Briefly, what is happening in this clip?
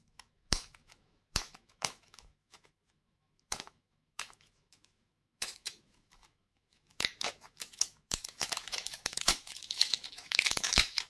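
Clear plastic shrink-wrap and a candy wrapper crinkling and tearing as they are picked at and peeled off a plastic lollipop container. The sound comes in bursts of rapid crackling.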